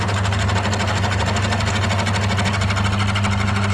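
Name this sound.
milling machine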